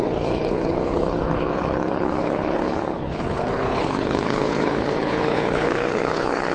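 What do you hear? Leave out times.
Pre-war motorcycle engines running hard on a beach drag strip, their note rising and falling as they race.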